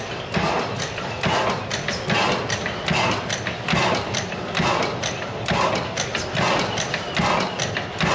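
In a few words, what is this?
gas engine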